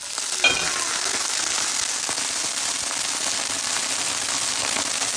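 Water splashed into a hot, oiled cast iron skillet of fresh green garbanzo beans. About half a second in it sets off a steady sizzle and hiss as the water flashes to steam, cooling the pan and steaming the beans.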